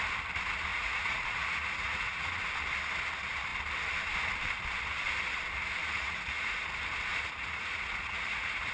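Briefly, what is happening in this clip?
Steady rush of wind on the microphone over continuous road noise with a low rumble, as from a camera moving along a road.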